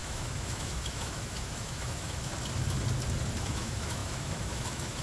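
Steady rain falling on pavement and lawns during a thunderstorm, with a low rumble that swells briefly about two and a half seconds in.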